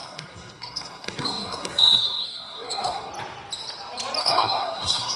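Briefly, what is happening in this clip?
Live gym sound of a basketball game: players' voices shouting and calling across the echoing hall, a basketball bouncing on the hardwood, and short high shoe squeaks.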